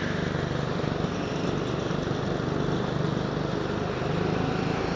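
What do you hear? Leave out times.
Go-kart engine heard from onboard, running hard and rising and falling in pitch as the kart accelerates and slows through corners.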